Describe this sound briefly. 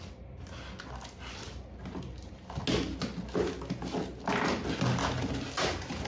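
Cardboard shipping box being opened by hand: the packing tape is slit and torn, and the flaps are pulled open. There is a sharp crackle early.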